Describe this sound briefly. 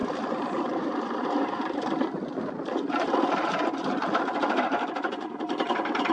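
Excavator-mounted vibratory pile hammer running, vibrating a steel sheet pile into the ground: a dense, steady mechanical buzz with many tones.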